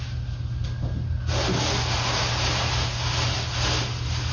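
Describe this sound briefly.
Two sharp clicks.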